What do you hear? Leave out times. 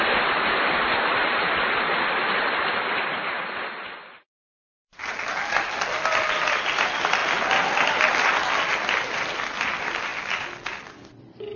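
Clapping and cheering in two bursts, broken by a moment of silence.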